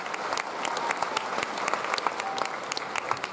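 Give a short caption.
Audience applauding: a crowd clapping steadily, dense with many individual sharp claps.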